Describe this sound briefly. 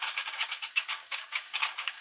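Wooden spatula scraping and clicking against a metal kadhai while stirring gram flour (besan) that is being roasted in oil, a quick irregular run of short scrapes and taps.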